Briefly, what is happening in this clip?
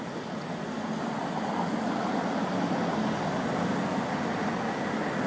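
Street traffic on a cobbled road.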